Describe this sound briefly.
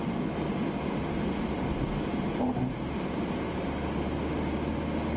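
Steady road and tyre rumble with engine hum, heard inside the cabin of a car driving at speed.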